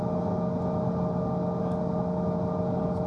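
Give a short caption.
Cabin noise inside a Bombardier CRJ900 on the ground, its rear-mounted GE CF34 turbofans running at idle: a steady hum made of several held tones over a constant rushing hiss, with no spool-up.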